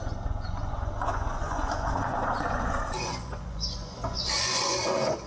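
A car engine running steadily with a low rumble, giving way about three and a half seconds in to street noise, with a brief loud rush of noise around five seconds.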